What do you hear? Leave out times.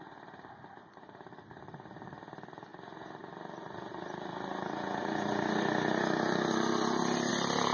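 Small single-cylinder four-stroke engine, a 6 hp Honda clone, running on a motorized tricycle as it rides past.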